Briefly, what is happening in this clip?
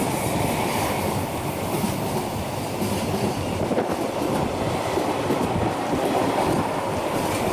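Container freight train hauled by an EF66 electric locomotive rolling past, its wagon wheels rumbling and clattering over the rails. Brief high-pitched wheel squeals come several times.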